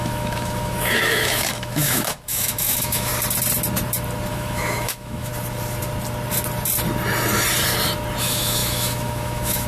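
Irregular rustling and rubbing of hands and clothing from signing close to the microphone, over a steady low electrical hum.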